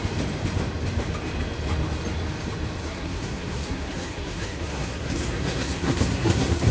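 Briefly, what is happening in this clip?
Freight train cars rolling past close by.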